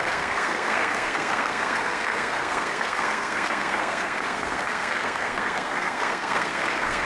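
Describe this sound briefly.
Audience applauding steadily, right after the big band's closing brass chord.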